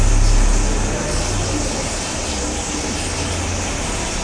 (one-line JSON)
{"title": "Cra., Medellín, Antioquia, Colombia - Baños posgrado, Universidad de Medellín", "date": "2021-09-23 13:20:00", "description": "Descripción\nSonido tónico: Baños bloque 12\nSeñal sonora: Llaves de agua, maquina de papel\nGrabado por Santiago Londoño Y Felipe San Martín", "latitude": "6.23", "longitude": "-75.61", "altitude": "1576", "timezone": "America/Bogota"}